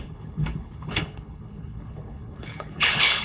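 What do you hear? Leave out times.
A few light clicks and taps from handling a plastic sunscreen tube and its cap.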